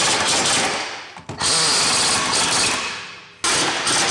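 Impact wrench hammering suspension and subframe bolts up tight, in three bursts about two seconds apart, each starting abruptly and tailing off.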